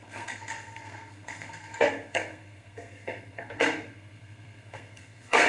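Kitchen knife cutting into a large pale cucumber on a plastic plate: about five sharp knocks of the blade, the loudest a little before the end, with softer scraping cuts between.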